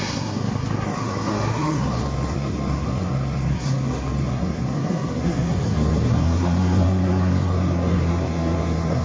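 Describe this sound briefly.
Small motorbike engine running while riding.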